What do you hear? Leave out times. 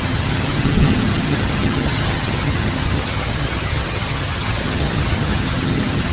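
Steady rain falling, with several low rumbles rising and fading over it.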